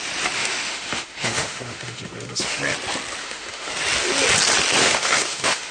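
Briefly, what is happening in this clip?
Bubble wrap and plastic packing rustling and crinkling as it is pulled off an autoharp.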